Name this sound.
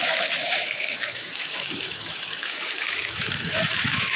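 bicycle tyres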